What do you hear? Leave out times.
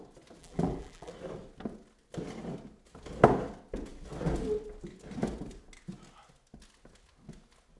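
A wooden chair knocking and creaking against the floor as a person tied to it struggles against the rope.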